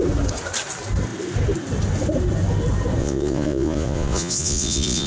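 Domestic pigeons cooing on and off, with a few short clicks near the end.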